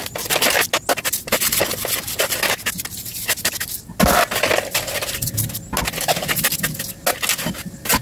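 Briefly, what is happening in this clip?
A brush scrubbing oily Mazda 3 starter motor parts in a metal tray of cleaning liquid: irregular scraping and rubbing, with scattered sharp clicks of metal parts knocking against the tray.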